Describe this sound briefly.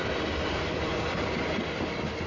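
Freight train cars rolling past close by: a steady loud rumble of steel wheels on rail with clickety-clack.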